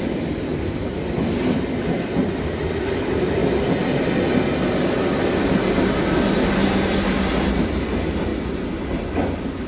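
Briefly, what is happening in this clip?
Class 73 electro-diesel locomotive departing at the head of a Network Rail test train.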